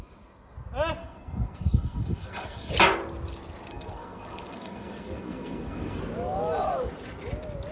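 Rope jump off a bridge: a yell about a second in, a single sharp crack about three seconds in, then a swelling rush of noise with whooping calls near the end.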